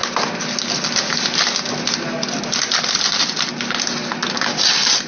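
Crinkling of a packet of gelatin dessert powder being handled and emptied into a bowl: a run of irregular crackles.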